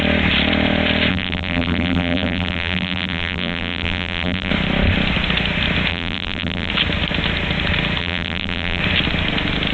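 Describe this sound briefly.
Dirt bike engine running as the bike climbs a rough gravel trail.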